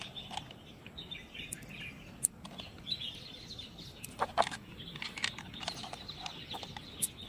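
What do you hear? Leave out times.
Fingers squeezing pearls out of a freshwater mussel's wet flesh, with many small clicks and wet squelching sounds, while birds chirp in the background.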